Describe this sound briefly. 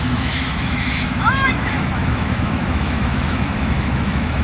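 Children's high-pitched shouts.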